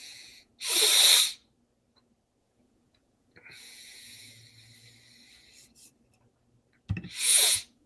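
Breath sounds close to a headset or computer microphone: a sharp, loud breath about half a second in, a softer, longer one around the middle, and another sharp one near the end.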